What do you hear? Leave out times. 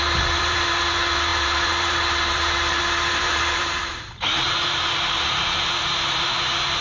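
Cordless drill drilling a hole through the old throttle-linkage connector on the injection pump, where there is no hole.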